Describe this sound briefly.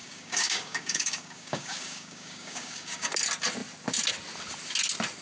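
Irregular metallic clicks, taps and scrapes as a mounting clamp is worked into place between a solar panel's metal frame and the roof rail.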